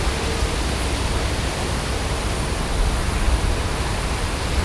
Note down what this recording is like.
Best listening on headphones on low volume. A relaxed atmosphere with soft breezes, birds, soft bicycle tour, wasp, voice and distant traffic drones. A soothing listening experience. This location is beneath a tourist attraction in Bad Berka "Paulinenturm".The Paulinenturm is an observation tower of the city of Bad Berka. It is located on the 416 metre high Adelsberg on the eastern edge of the city, about 150 metres above the valley bottom of the Ilm. Recording gear: Zoom F4 Field Recorder, LOM MikroUsi Pro.